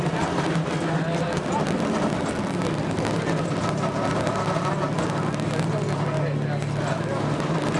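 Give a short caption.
San Francisco cable car running along its track: a loud, steady rumble with a low hum and many small clicks and rattles, with passengers' voices in the background.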